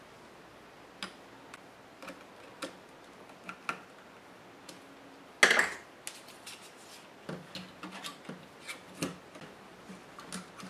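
Light clicks and taps of small plastic and metal laptop parts and hand tools being handled during disassembly, scattered throughout, with one louder clatter a little past halfway and a quicker run of small clicks after it.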